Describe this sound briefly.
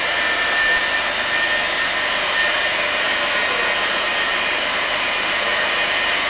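High-speed grinder running steadily with a high-pitched whine over a hiss, setting up to grind the jaws of a three-jaw chuck on a rotary table.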